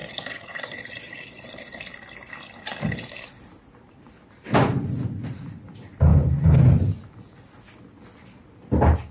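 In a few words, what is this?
pouring water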